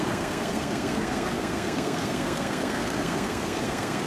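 A huge flock of domestic ducks in shallow water, thousands of birds quacking and splashing at once and blending into one steady, dense din.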